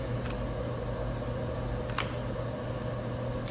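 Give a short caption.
Computer mouse clicking, about a dozen sharp clicks at irregular spacing, often in close pairs, as the vertices of a spline are placed one by one. A steady background hum runs under the clicks.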